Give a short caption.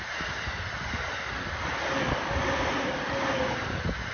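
A Takasaki Line electric commuter train passes close at speed.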